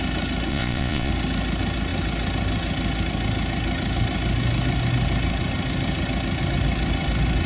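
Diesel engine of a BR232 'Ludmilla' locomotive running steadily at low power as it creeps forward while shunting, growing slightly louder near the end.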